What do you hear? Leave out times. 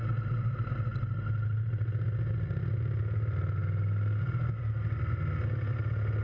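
Triumph Thunderbird Storm motorcycle's engine running while under way, loud and steady.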